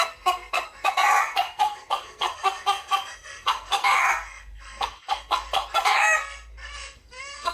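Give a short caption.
Red junglefowl rooster calling in quick runs of short clucking notes, bunched and broken by short pauses: a wild cock calling for a hen.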